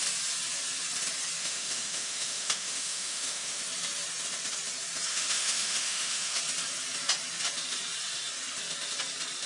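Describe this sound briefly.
Whole fish sizzling in hot oil in a frying pan, a dense steady hiss that starts suddenly, with occasional small clicks and scrapes from the spatula turning the fish.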